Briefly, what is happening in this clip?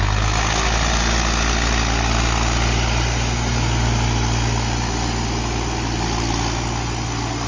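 Tractor diesel engine running steadily as it pulls a tillage implement through a flooded field, growing a little quieter as it moves off.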